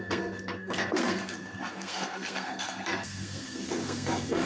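Wooden spatula scraping and knocking against a non-stick frying pan while a thick masala paste is stirred and fried. The scrapes come in a quick run in the first second or so, ease off, and pick up again near the end.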